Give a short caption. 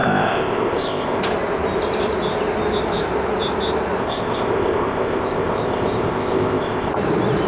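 A honeybee colony buzzing over an open hive: a steady hum. Scattered short clicks and knocks as frames and a tool are handled on the wooden box.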